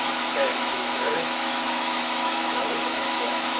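Steady electrical hum of running laboratory equipment, several fixed tones held level throughout.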